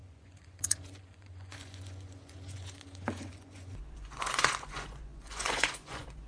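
Foam-bead slime (floam) squeezed and pressed by hand, crackling and crunching in bursts that are loudest about halfway through. A sharp double click about half a second in.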